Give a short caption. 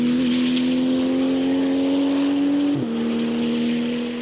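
Porsche 911 GT2 RS Clubsport 25's twin-turbo 3.8-litre flat-six accelerating hard away.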